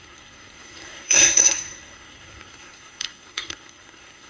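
A utensil striking a glass cooking pot: one loud ringing clink about a second in, then a few light clicks near the end.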